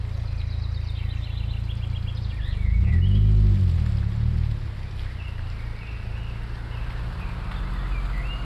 Soundscape of a more quiet part of town. A distant siren, birds (blackbird, robin, sparrow, chaffinch, pigeon, gull), barking dogs, a few slow cars, pedestrians, children, bicycles, chimes of a church bell. Binaural recording, Sony PCM-A10, Soundman OKM II classic microphone with ear muff for wind protection.
Schleswig-Holstein, Deutschland, 14 May 2021, 16:54